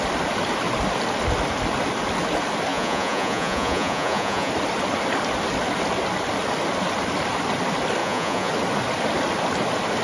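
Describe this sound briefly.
Shallow mountain stream running steadily over a cobble bed and a small riffle, a constant rush of water.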